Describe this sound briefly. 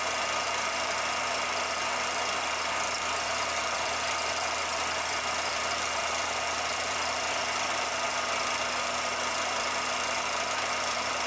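Steady mechanical running noise of a 16mm film projector during transfer: an even hiss with a constant hum and a few fixed tones, unchanging throughout.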